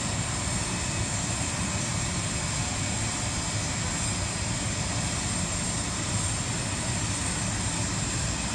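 Steady aircraft turbine whine over a low rumble, unchanging throughout, typical of the ramp beside a parked airliner.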